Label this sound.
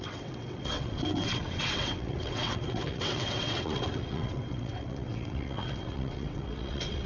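toaster oven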